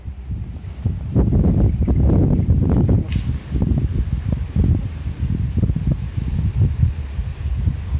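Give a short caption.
Wind buffeting the microphone in loud, uneven gusts.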